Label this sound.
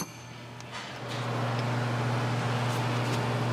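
machine hum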